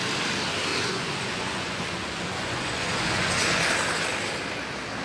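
Street traffic: motor vehicles running and passing, with a louder pass swelling up around three to four seconds in.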